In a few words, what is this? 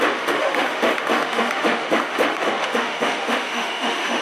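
production machine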